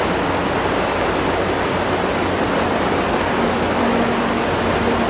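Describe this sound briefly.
River rapids.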